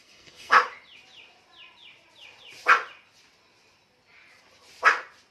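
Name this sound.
exhalation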